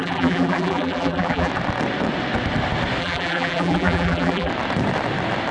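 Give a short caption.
Aerial fireworks in a finale barrage: shell bursts and crackling follow so closely that they merge into one loud, unbroken rumble.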